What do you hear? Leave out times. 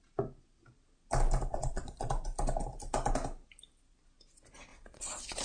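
Sheets of drawing card being handled and flipped over on a stand: bursts of paper rustling and light clicks.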